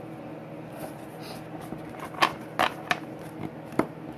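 Pokémon trading cards being handled on a wooden table: card stock flicked and set down, giving about four short sharp taps in the second half over a faint steady hum.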